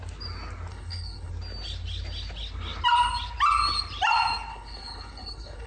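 A dog barking three times in quick succession, high-pitched, about halfway through, with faint bird chirps in the background.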